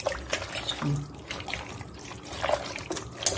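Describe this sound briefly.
Hands mixing wet raw mutton pieces with turmeric powder in a metal pot: a run of small, irregular wet squishes and clicks.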